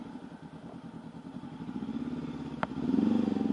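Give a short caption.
Honda CB500X's parallel-twin engine ticking over and pulling away with short throttle blips.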